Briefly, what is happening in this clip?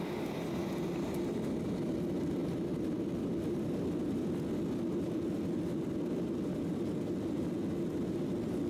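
Boeing 737-800's CFM56-7B jet engines heard from inside the cabin, running steadily as the jet lines up on the runway.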